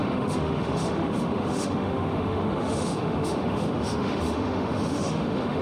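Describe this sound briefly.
Marker pen stroking on a whiteboard in many short strokes as a diagram is drawn, over a steady background hiss.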